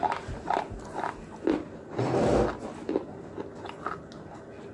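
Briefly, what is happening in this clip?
Close-up biting and chewing of hard, crunchy white sticks: repeated sharp snaps and crunches at irregular intervals, with chewing in between.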